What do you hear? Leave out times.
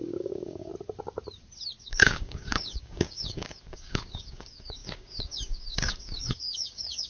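Baby chicks peeping in rapid, falling chirps almost throughout, over the crackle and rustle of a hollow chocolate bunny being handled and broken open.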